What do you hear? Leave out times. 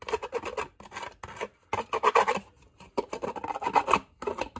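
A grey abrasive stone rubbed back and forth over the freshly cut edge of a plastic bucket lid's hole, deburring it: runs of short scratchy strokes, irregular, with pauses between them.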